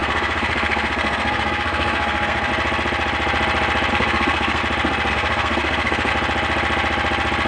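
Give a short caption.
Small boat engine running steadily at one constant speed, with no change in pitch or level.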